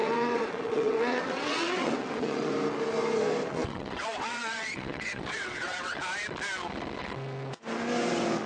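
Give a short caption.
Several 600cc micro sprint car engines running at low speed around the dirt oval, their revs rising and falling.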